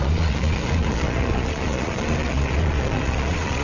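Navy Sea King helicopter hovering low overhead: a loud, steady rush of rotor and turbine noise with a rapid low chop from the blades.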